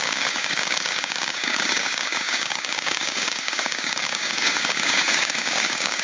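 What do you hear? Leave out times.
A 200-gram fountain firework spraying sparks with a steady, loud rushing hiss.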